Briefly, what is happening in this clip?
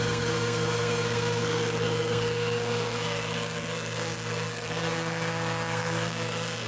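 Flowbee vacuum haircutter running steadily on a vacuum cleaner hose: a constant motor hum with suction hiss as it draws the hair up and cuts it to length.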